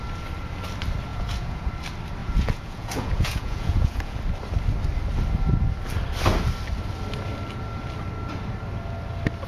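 Steady low rumble of outdoor background noise, surging a little in the middle, with a faint steady high-pitched tone and a few light clicks.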